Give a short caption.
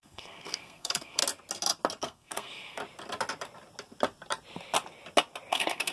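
Quick plastic clicks and rattles of a Lego Tyrannosaurus figure being handled and knocked against Lego bricks and fence pieces close to the microphone.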